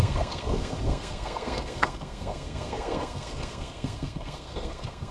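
Wind buffeting the microphone and water slapping against a small boat's hull, with scattered irregular knocks.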